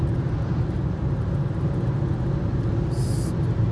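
Steady road and engine noise heard from inside a car cruising at motorway speed, mostly a low rumble, with a brief high hiss about three seconds in.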